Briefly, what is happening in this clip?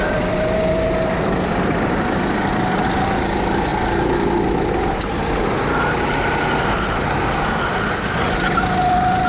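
Go-kart engine running, its whine slowly rising and falling as the kart speeds up and slows, over a constant loud rush of noise.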